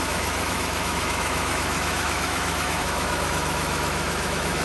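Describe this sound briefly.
Yamaha inboard marine engine idling steadily, heard up close in the engine room; the engine has run less than 500 hours since its overhaul.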